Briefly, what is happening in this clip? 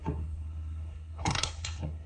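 Manual screwdriver driving a threaded insert into walnut through a drill guide.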